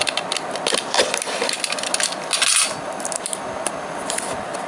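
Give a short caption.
Cardboard product box and plastic packaging handled by hand: irregular crackling, scraping and small taps.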